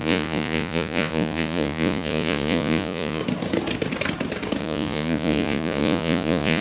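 Fireworks barrage: a dense, unbroken string of sharp bangs and crackling, several a second, as fountains, comets and low bursts fire together.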